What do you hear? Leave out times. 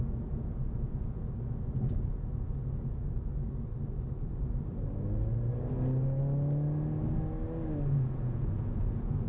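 Mercedes-Benz CLA 45 AMG's turbocharged 2.0-litre four-cylinder, heard at the tailpipe, revving several times with the car standing still, pitch rising and falling.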